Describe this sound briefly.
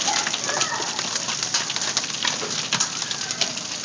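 Hailstorm: a dense, steady patter of hailstones striking a wooden deck and lawn, full of sharp ticks.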